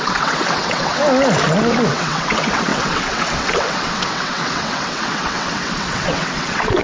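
Creek water running, a steady rushing hiss. About a second in, a faint distant voice is heard briefly.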